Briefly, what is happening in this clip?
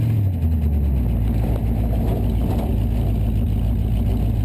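Rat rod's engine heard from inside the cab while driving slowly.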